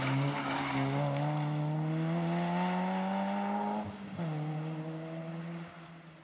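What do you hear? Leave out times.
Two rally car engines at full throttle, one after the other.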